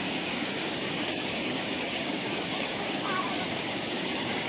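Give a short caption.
River water rushing steadily over rocks and through a small rapid, a continuous even noise.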